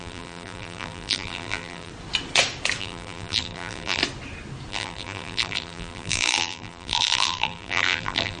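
Close-miked eating sounds of someone sucking meat from snow crab legs: scattered short wet smacks and clicks, with a louder run of them about six to seven seconds in.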